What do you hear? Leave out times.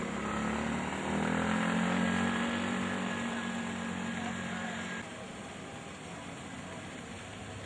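Car horns of a wedding convoy honking.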